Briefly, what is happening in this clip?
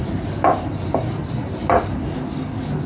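Wooden rolling pin rolling out paratha dough on a wooden board, rubbing, with about nine sharp, irregular knocks of the pin against the board.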